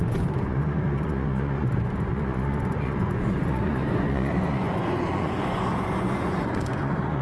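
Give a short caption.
Steady road noise of a car driving at speed, heard from inside: a low, even rumble of tyres and engine with a fainter hiss above it.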